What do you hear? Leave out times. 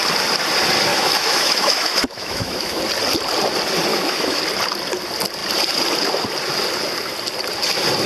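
Steady rushing of a waterfall.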